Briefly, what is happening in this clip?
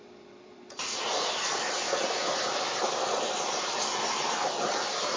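Plasma cutter arc cutting 14-gauge steel sheet on a CNC plasma table.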